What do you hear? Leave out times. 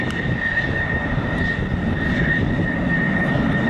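Three Eurofighter Typhoon fighter jets, each with twin EJ200 turbofans, flying past overhead in formation.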